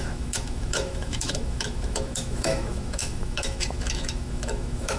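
An M5 Allen key working the metal socket-head screws on the analyzer's mounting flange, loosening them a couple of turns: a run of small, irregular metallic clicks and ticks.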